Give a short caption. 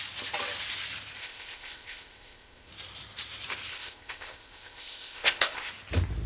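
Blue paper towels being handled, crumpled and rustled on a tabletop.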